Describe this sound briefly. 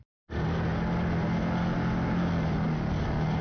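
Quad bike (ATV) engine revving up and down as it works through a muddy, leaf-covered rut, tyres churning.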